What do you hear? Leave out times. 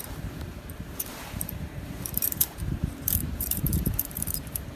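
Rustling and soft bumps of a kitten playing with a hand on bedding.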